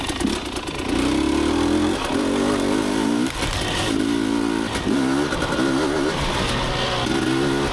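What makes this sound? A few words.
dirt bike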